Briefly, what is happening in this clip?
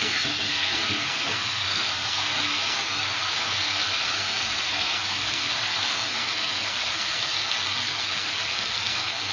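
Taro pieces and spice paste sizzling steadily in oil in a wok as the masala is fried down, with a splash of hot water in it.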